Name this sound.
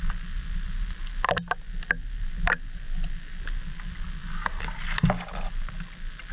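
water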